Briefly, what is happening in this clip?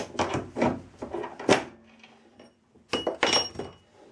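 Small metalworking lathe running with a steady motor hum while the cutting tool turns a brass part.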